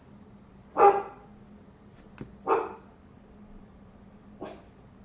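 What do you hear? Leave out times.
A dog barking in separate single barks.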